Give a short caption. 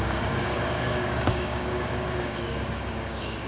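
Heavy 12-wheel diesel truck's engine running with a deep, steady drone that slowly fades.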